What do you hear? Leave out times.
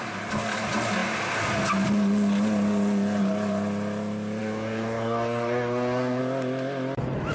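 BMW E36 engine revving hard, its pitch climbing and falling again and again through gear changes and lifts of the throttle.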